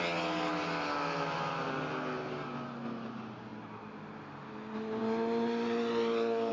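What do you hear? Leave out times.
Motorcycle engines revving hard through a bend, their pitch climbing and falling with throttle and gear changes, several engines overlapping.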